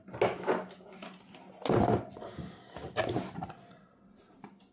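Handling noises: a few short, irregular bursts of rustling and knocking as a handheld air duster and its cardboard box are picked up and moved. The loudest comes about two seconds in, and it goes quiet after about four seconds.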